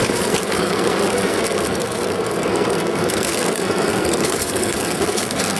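Strong wind blowing steadily in a mountain blizzard, buffeting the microphone.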